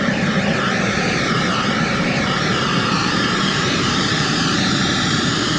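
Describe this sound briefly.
Kingtech K45G4+ model jet turbine in an E-flite Viper running steadily at idle, a loud even whir with a wavering higher whine over it.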